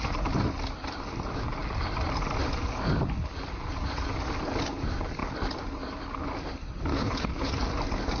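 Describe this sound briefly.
Mountain bike riding down a dirt enduro trail: steady wind rush on the microphone, with frequent knocks and rattles from the bike over the rough ground.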